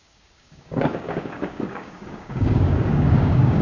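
Thunder over a faint rain hiss: crackling strokes about a second in build into a loud, low, sustained rumble through the second half.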